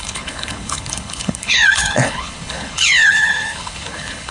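A cat meowing twice, two short calls about a second apart, each falling in pitch.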